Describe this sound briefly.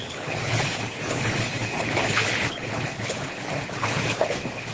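Automatic paper cup forming and packing machinery running.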